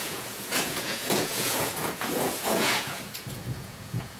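Handling noise as a hard-shell guitar case is lifted out of a cardboard shipping box: brushing and rustling with a few light knocks, the loudest about a second in.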